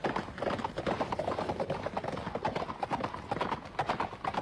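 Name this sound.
horse hooves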